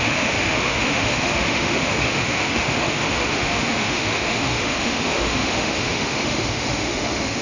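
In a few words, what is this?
waterfall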